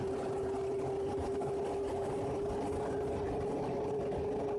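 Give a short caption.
Paris Métro MP89CA rubber-tyred train running at speed through a tunnel, heard from inside: a steady motor whine over the rumble of the tyres.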